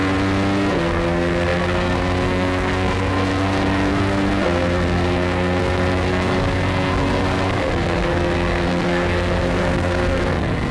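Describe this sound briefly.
Ducati 848 Evo's 849 cc L-twin engine at race speed, very loud and close.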